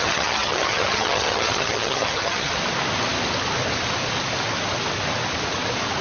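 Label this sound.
rain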